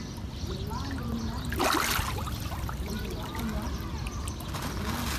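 Pond water splashing and sloshing as a dense crowd of fish churns at the surface, with one louder splash about one and a half seconds in.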